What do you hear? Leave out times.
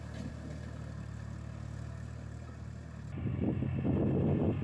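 Kubota L4018 tractor's diesel engine running steadily as it pulls a disc plough through soil.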